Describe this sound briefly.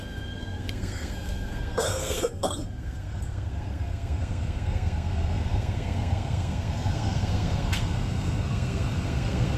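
Siemens B80 light rail car heard from inside, pulling away and gathering speed.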